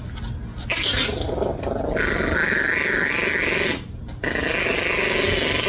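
Yorkie Biewer puppy growling in a long, rough growl while being brushed, breaking off briefly about three and a half seconds in, with a sharp click about half a second in. The growl is the puppy's protest at being groomed.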